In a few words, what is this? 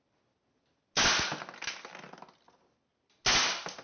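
BB gun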